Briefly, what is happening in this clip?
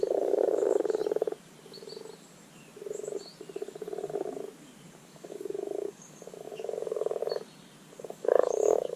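Common frogs (Rana temporaria) calling in chorus with their spring spawning call.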